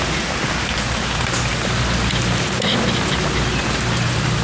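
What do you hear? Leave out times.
Sliced arum flower being dropped by hand into a steel bowl of water: light ticks and splashes over a steady hiss.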